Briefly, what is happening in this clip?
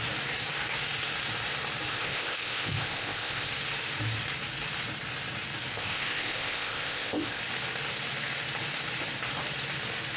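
Flour-coated chicken pieces deep-frying in hot oil in a wok: a steady sizzle with scattered small pops and crackles.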